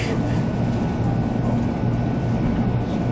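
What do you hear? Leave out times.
A 300 series Shinkansen train running along the line, heard from inside a passenger car.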